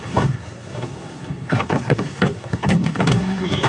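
Street noise heard from inside a parked VW Kombi van, with scattered clicks and knocks, ending with the van's front door being unlatched and pulled open.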